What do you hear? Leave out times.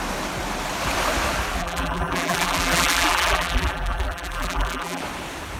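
Small waves lapping and washing up on a gravel-and-shell beach.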